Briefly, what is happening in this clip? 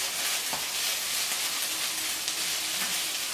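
Garlic fried rice sizzling in a nonstick wok as it is stirred and tossed with a spatula.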